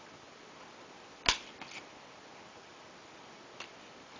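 Trading cards being handled and shuffled by hand: a few short clicks and taps of card stock, the sharpest about a second in, with fainter ones scattered after.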